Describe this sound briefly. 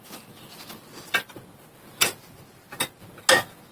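Sharp, irregular metallic clicks and taps as a pry tool and brake pads are worked into a car's brake caliper: about a dozen clicks.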